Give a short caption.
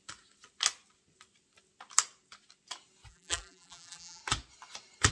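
Oracle cards being handled and laid down on a table: irregular taps and clicks.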